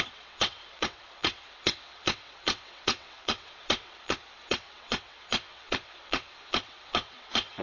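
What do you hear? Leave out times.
Blacksmith's hand hammer striking hot mild steel on a small block anvil.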